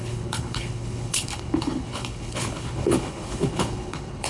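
Scissors cutting the tape that binds plastic specimen pots together, with plastic clicks as the pots are handled. About eight sharp snips and clicks come at uneven intervals.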